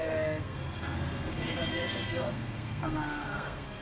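A man talking, with a steady low rumble of road traffic behind him.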